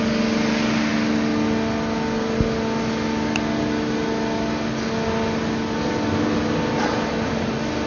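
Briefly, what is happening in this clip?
Van Dorn Demag 600-ton injection moulding machine running: a steady hum with several held tones that drop in and out as the machine cycles.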